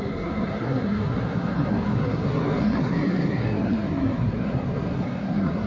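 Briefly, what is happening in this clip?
Taiwan Railway EMU500 electric multiple unit pulling away: its inverter and traction motors whine in several tones that rise in pitch as it accelerates.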